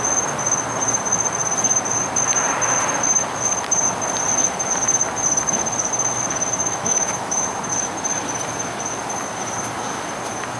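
Night insects, crickets, trilling in one steady high-pitched note, with a soft shuffling noise underneath that is loudest about two and a half to three and a half seconds in.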